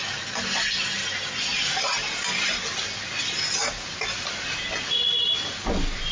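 Metal ladle stirring and scraping thick masala paste with peas around a metal kadhai, with irregular scrapes and clinks over a soft sizzle as the masala fries. The oil has begun to separate from the masala, the sign that it is well roasted.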